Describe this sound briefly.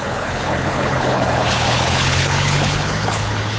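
Cars crossing a level crossing on a wet, slushy road: a low rumble under tyre hiss that swells as each car passes.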